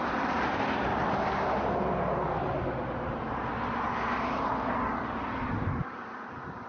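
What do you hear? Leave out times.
Road traffic noise.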